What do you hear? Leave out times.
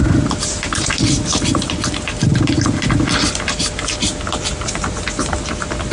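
A cat eating from a wooden dish: faint, quick crunching and clicking of chewing.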